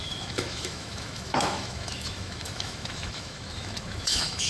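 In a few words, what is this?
birds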